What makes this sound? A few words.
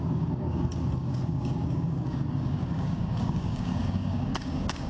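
airsoft gun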